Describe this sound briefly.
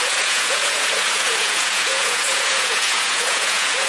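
Steady rain falling as an even hiss, with scattered sharper clicks of individual drops.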